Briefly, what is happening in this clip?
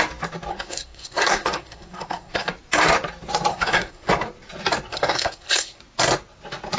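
Quick-release bar clamps being loosened and lifted off a plywood panel, a long series of clicks and knocks.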